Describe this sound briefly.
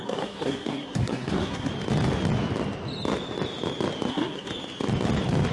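Mascletà firecrackers going off in a dense, continuous barrage of bangs, with ground charges and aerial bangers mixed.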